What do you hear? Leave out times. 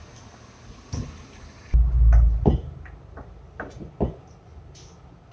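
Chinese cleaver knocking and cutting on a plastic cutting board as asparagus stalks are lined up and chopped: scattered taps and knocks.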